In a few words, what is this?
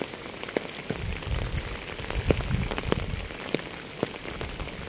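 rain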